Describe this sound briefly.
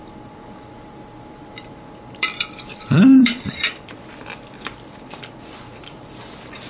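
Eating at a table: metal chopsticks and a spoon clicking against plates and a bowl.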